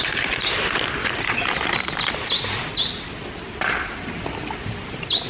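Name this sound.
bird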